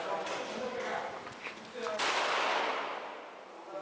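A single rifle shot about two seconds in, very loud and sudden, followed by a long echo fading away over a second and a half under the range's concrete roof.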